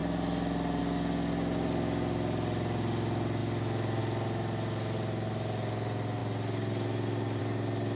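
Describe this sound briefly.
Pickup truck engine held at steady high revs during a burnout, rear tyres spinning in smoke.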